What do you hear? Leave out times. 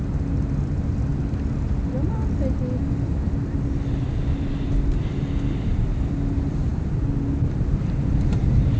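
Steady machine hum with a low rumble beneath it, holding an even pitch, with a few brief faint rustles as the landing net is handled.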